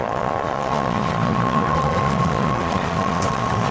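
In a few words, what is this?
ice skates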